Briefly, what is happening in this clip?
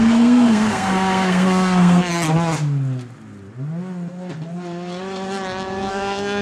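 Peugeot 206 rally car driven flat out on a tarmac stage, the engine revving high and dropping again and again with gear changes and lifts.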